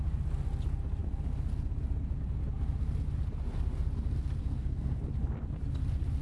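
Strong wind buffeting the microphone, a steady low rumble, over the wash of the sea around a boat.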